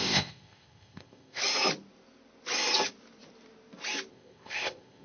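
Battery drill with a 5 mm bit drilling holes into the wall, in short bursts of whirring about once a second, each well under a second long.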